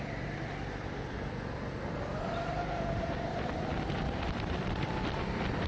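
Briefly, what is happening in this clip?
Go-kart heard from onboard at speed, its motor note rising and falling as it accelerates down the straights and slows for corners.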